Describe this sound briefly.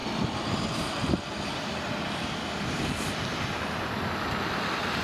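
Diesel semi-truck engine running under load as it tows a house on a low trailer, its steady drone growing as it nears and passes, with tyre and road noise.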